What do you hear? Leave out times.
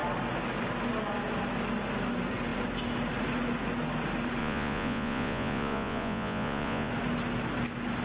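A bus engine idling with a steady low hum, under indistinct chatter from many voices.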